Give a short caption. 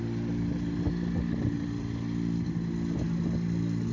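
The engine of a replica Traian Vuia monoplane running steadily and driving its propeller as the machine taxis, with small changes in pitch.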